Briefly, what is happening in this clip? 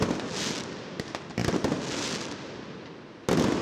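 Fireworks display: aerial shells bursting with sharp bangs one after another, each trailing off in crackle.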